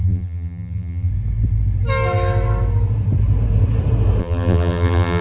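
Two EL-class diesel locomotives approaching at the head of a freight train, their rumble growing steadily louder. One short horn blast of several tones sounds a bit over one and a half seconds in, as the train nears the level crossing.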